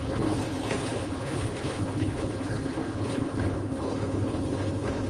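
Chilli sambal with squid and petai simmering and sizzling in a nonstick wok while a spatula stirs and scrapes through it, with a sharp click of the spatula about a second in and again near the end. A steady hum runs underneath.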